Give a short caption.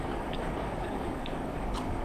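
Two people eating rice and curry by hand, heard as scattered, irregular small clicks and smacks of chewing and of fingers working food on metal plates, over a steady background noise.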